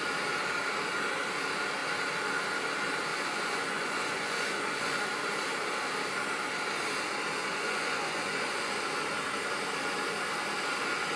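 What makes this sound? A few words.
gas torch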